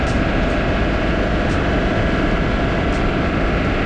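Humvee military ambulance's diesel V8 running under way, heard loud inside the cab as a steady low rumble with road noise. A faint tick comes about every second and a half.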